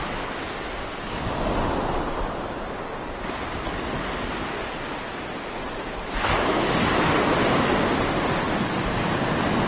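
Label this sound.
surf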